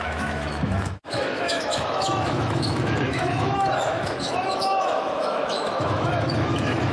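Basketball bouncing on the hardwood court during play, over arena crowd noise and voices. The sound drops out briefly about a second in.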